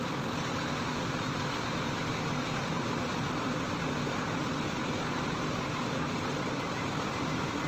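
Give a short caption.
Truck-mounted mobile crane's diesel engine running steadily as it powers the hoist holding a heavy steel section, a constant engine noise with no change in speed.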